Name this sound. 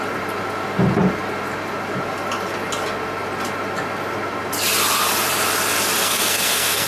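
water tap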